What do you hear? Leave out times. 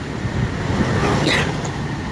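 Road traffic: car and motorcycle engines passing.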